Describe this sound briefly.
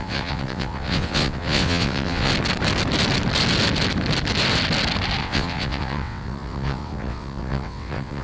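Strong gusty wind buffeting the microphone.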